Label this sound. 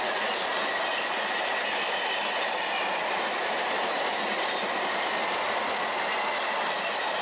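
freight train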